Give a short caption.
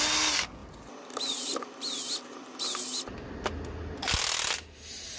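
Power tools in a quick run of short clips: an oscillating multi-tool running steadily.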